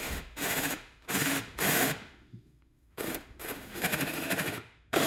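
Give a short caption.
Power drill with a hole saw cutting through a dinghy's hull in a series of short bursts.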